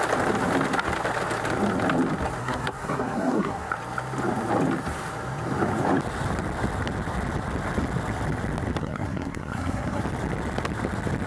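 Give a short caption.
Wind buffeting the microphone in a steady, loud rumble during a thunderstorm.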